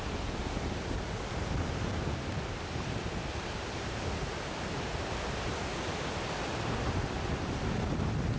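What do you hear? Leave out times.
Wind buffeting the microphone: a steady rushing noise with low, gusting rumbles.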